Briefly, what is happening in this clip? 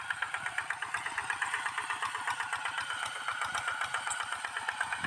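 Two-wheel hand tractor's single-cylinder diesel engine chugging steadily under load as it pulls a harrow through the soil. Its pitch drifts slowly up and down as it works.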